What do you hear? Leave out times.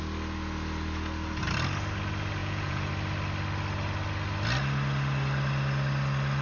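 Pickup truck engine running steadily close by while pulling a water tank trailer.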